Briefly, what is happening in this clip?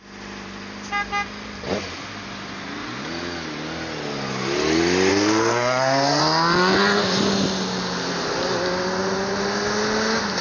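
Engines of traffic heard from inside a car's cabin as a sport motorcycle rides alongside.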